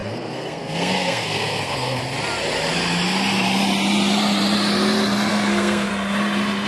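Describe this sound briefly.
An off-road 4x4's engine revving hard.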